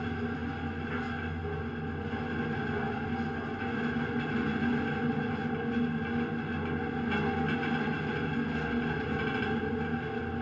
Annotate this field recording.
amazing tonal sounds from a pedestrian suspension bridge on Princes Island Calgary Canada